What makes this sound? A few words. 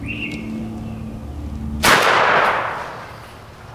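shotgun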